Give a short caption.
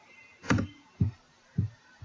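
Computer keyboard being typed on.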